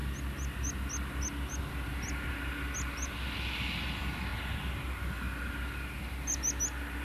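Grimme Varitron 470 TerraTrac self-propelled potato harvester working in the field, heard from a distance as a steady low engine drone with a fast, even throb. Short high bird chirps come and go over it, with three quick ones near the end.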